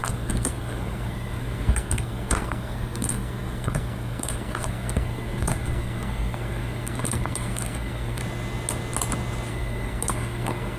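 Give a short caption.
Computer keyboard keystrokes, faint and sparse.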